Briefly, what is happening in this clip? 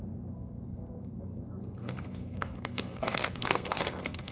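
Paper and plastic food wrapper crinkling as it is handled around a snack, in short crackly bursts.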